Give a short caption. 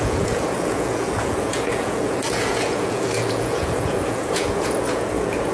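Rice-flour vadiyalu (papads) deep-frying in hot oil: a steady sizzle broken by many small pops and crackles, over a faint steady hum.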